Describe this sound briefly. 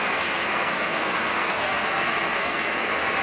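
Irish Rail Class 071 diesel locomotive's two-stroke EMD engine running as it moves slowly away, under a steady hiss.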